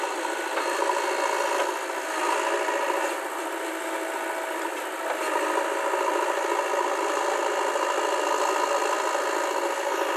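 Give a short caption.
Diesel engine of a JCB backhoe loader running steadily while it digs and loads soil, its level easing off and picking up a little as the work goes on.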